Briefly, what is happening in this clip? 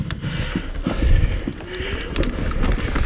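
Full-suspension Commencal mountain bike rolling down a forest trail. Scattered clicks and knocks from the bike and the trail come first.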